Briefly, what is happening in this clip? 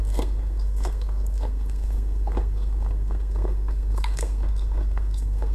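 Close-miked mouth sounds of a person eating from a spoon: chewing and many small wet clicks of the lips and tongue, over a steady low hum.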